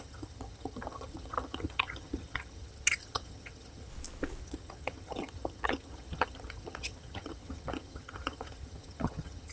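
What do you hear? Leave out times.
A person chewing soft chocolate layer cake close to the microphone, with many short mouth clicks.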